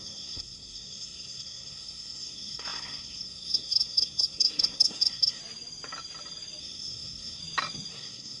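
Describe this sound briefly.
Steady high-pitched chorus of insects such as crickets trilling.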